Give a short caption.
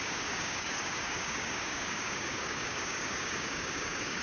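Waterfall cascading down a sloping rock slab: white water rushing steadily and unbroken.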